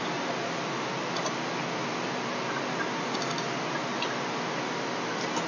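A few faint computer mouse clicks spaced out over a steady hiss, the clearest about four seconds in.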